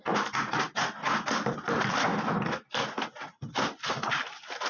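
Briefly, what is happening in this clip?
Thin plywood skin of a wooden door being torn off by hand in strips: a run of cracks, splintering and ripping of thin wood in irregular clusters.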